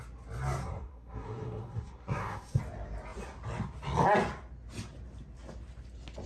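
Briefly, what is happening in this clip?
Two Rottweilers play-fighting, growling at each other amid scuffling and knocks of paws and bodies.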